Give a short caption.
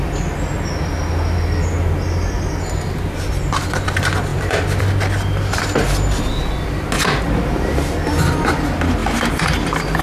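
Irregular sharp clicks and taps with light rustling, the sounds of a smartphone, its box and its accessories being handled and set down.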